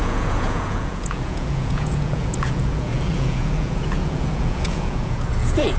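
Street traffic: a loud, steady low rumble of passing vehicles, with an engine hum in the middle.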